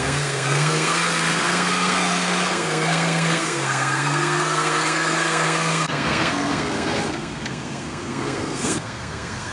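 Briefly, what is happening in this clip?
Off-road 4x4 engines revving hard under load in deep mud, the pitch rising and falling again and again as the drivers work the throttle.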